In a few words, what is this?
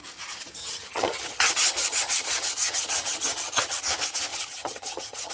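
sandpaper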